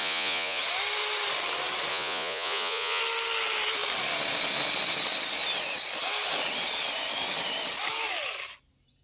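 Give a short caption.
A 24 V battery-powered mini chainsaw whines briefly, stops.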